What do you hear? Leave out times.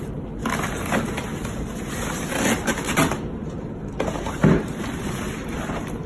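Canvas fabric rustling and crinkling as a folding khaki storage bag is handled and unfolded.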